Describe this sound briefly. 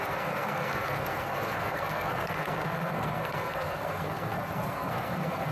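OO-gauge model train, a Heljan Hymek diesel hauling coaches, running along the layout's track: a steady whirr of motor and wheels on rail that fades gradually as the train moves away.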